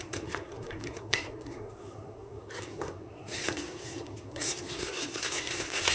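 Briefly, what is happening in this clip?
Folded paper puppets rustling and crinkling as hands open, close and move them.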